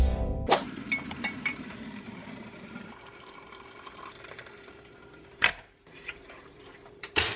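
Hot water poured from a glass electric kettle into a ceramic mug, the stream strongest for the first couple of seconds and then thinning. A sharp clunk follows as the kettle is set back on its base, then another clink near the end.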